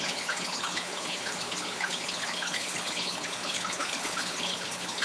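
Pet budgies chattering softly: a scatter of quiet short chirps and clicks, over a steady low hum.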